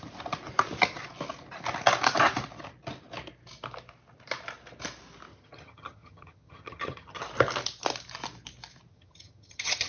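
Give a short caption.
Crinkling and rustling of foil trading-card pack wrappers and a Panini Prizm cardboard box as they are handled, with a pack being torn open.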